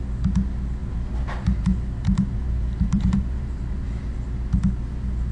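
Scattered sharp clicks of a computer mouse and keyboard, several coming in quick pairs or short runs, over a steady low hum.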